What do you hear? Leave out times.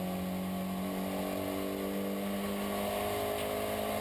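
Hill-climb race car's engine heard from inside the stripped, roll-caged cabin, running hard at high revs.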